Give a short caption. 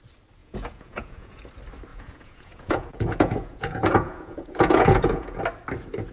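Handling noises from a seatbelt and plastic interior trim being worked into place: irregular knocks, clicks and rustling as the red belt webbing is pulled and fed through the trim panel.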